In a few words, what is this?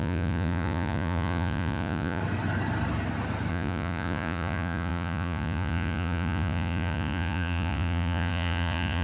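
boat engine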